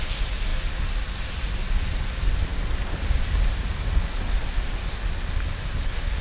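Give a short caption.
Car driving on a wet road in the rain, heard from inside the cabin: a steady low rumble of tyres and rain-soaked road noise.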